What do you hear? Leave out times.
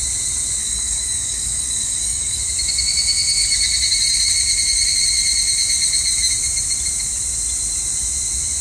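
Higurashi evening cicadas (Tanna japonensis) calling.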